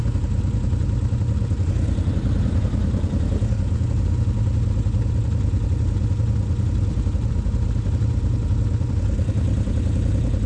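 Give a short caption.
Can-Am Renegade 800 ATV's V-twin engine running steadily at low revs.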